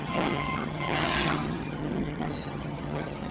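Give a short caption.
R46 subway train rolling slowly into a stop, its wheels clicking over rail joints.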